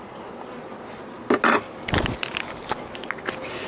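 Steady high insect chirring, typical of crickets, over the hum of honeybees on an open hive frame. Near the middle come two short, loud handling noises, followed by a few light clicks.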